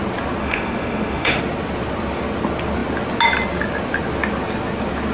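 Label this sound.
spoon on bowl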